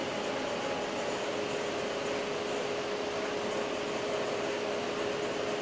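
Steady machine hum with a constant mid-pitched whine, unchanging throughout.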